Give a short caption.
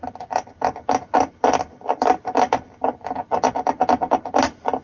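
X-Acto knife blade scratching watercolour paper in rapid, short, uneven strokes, scraping out light strands in the painted hair.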